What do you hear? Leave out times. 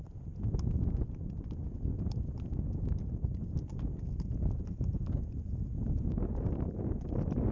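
Hoofbeats of ridden horses walking on a stony dirt track, a steady irregular clopping, with wind noise on the microphone.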